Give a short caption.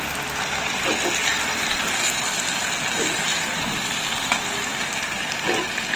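Stuffed green peppers frying in coconut oil in a clay pot over low heat: a steady, soft sizzle. A few faint clicks come from metal tongs as the peppers are turned.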